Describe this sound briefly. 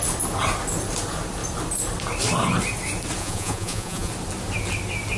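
Dogs playing and wrestling.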